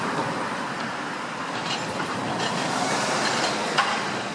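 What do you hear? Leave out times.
Steady road traffic noise, swelling and easing as vehicles pass.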